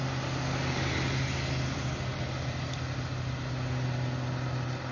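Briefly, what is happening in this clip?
Road traffic: a heavy bus's diesel engine drones steadily as it pulls away up the road, its hum slowly fading, with a motorcycle passing by.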